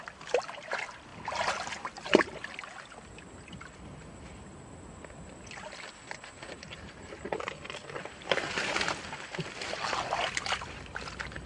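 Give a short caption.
Hands digging and groping through wet mud and shallow water among water hyacinth: irregular sloshing and squelching, with a few sharp snaps and knocks.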